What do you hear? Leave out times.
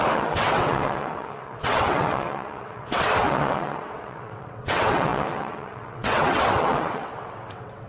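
Pistol shots in an indoor range booth: a string of single shots at uneven spacing.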